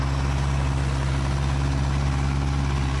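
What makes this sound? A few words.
cart engine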